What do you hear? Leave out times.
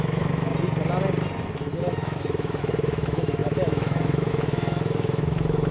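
KTM RC sports bike's single-cylinder engine running under way on a rough dirt road.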